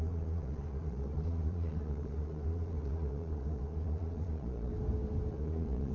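Boat engine running steadily under way, heard aboard as a low rumble with a constant hum.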